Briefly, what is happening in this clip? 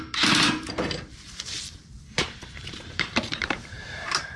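Hand tools and metal parts clicking, knocking and scraping while a carburetor is bolted back onto a small Tecumseh engine's intake manifold. Irregular sharp clicks are mixed with a few short rasping bursts.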